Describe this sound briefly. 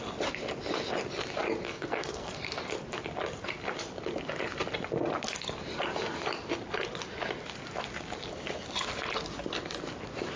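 Close-miked eating sounds: a carne asada burrito with rice and salsa being bitten into and chewed, a constant run of small crunchy clicks with a few louder bites.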